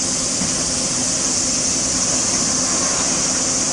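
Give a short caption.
Water spilling steadily over a low step in a concrete irrigation canal, where a lowered steel weir plate has formed a small waterfall. It makes an even rushing noise, with a steady high-pitched hiss on top.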